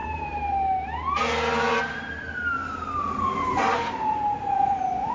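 Emergency-vehicle siren in a slow wail, falling, then rising and gliding down again over a few seconds, with two short loud blasts cutting across it, about one and a half seconds in and again near four seconds.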